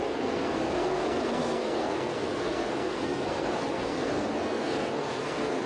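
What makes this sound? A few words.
race car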